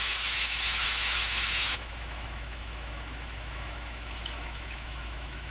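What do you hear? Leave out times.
Pork belly and aromatics sizzling in a stainless steel frying pan as chunks of boiled kamansi (breadnut) are tipped in and stirred.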